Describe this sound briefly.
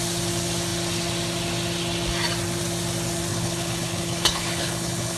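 Butter and spiced crab cooking liquid sizzling in a hot wok while a spatula stirs and scrapes the pan.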